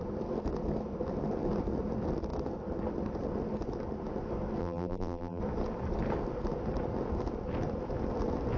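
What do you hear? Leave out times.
Wind buffeting the microphone of a bicycle-mounted action camera at racing speed, a steady heavy rumble, with tyre-on-road noise and scattered small rattles and clicks from the bike.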